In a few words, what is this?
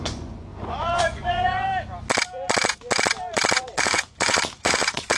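airsoft pistol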